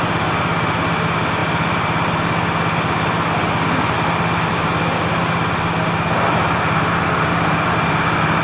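Steady mechanical hum and hiss of running machinery, with a faint high whine. It grows slightly louder about six seconds in.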